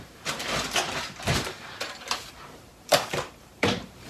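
Rummaging sounds of objects being moved about in a search for crayons: a stretch of soft shuffling and rustling, then two sharp knocks near the end.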